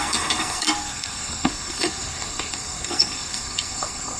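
A handful of sharp clicks and knocks, the loudest right at the start and the rest spread over the next three seconds, over a steady high drone of insects.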